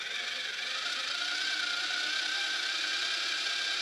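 Small electric motor of a miniature working toy blender (Faz de Verdade) running, blending chocolate cake batter: a steady whine that rises slightly in pitch over the first two seconds, then holds.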